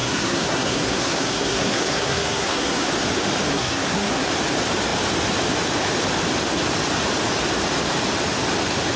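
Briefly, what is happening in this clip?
River rapids rushing over rocks: a steady, unbroken sound of white water.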